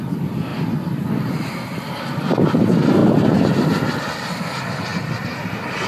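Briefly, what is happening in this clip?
Radio-controlled model jet flying overhead.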